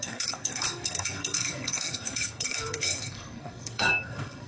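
Spoon beating yogurt in a cut-glass bowl: quick, irregular clicks and clinks of the spoon against the glass, with a louder ringing clink about four seconds in.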